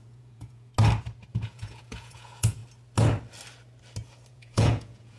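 Heavy cleaver chopping into the top of a trimmed young coconut on a wooden cutting board: four hard strikes with lighter knocks between them.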